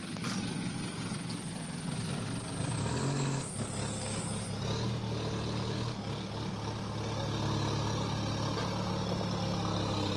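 Diesel engine of a pick-and-carry mobile crane running steadily while it hoists a heavy steel frame, its note shifting about three and a half seconds in and then holding even. A single sharp click comes about half a second in.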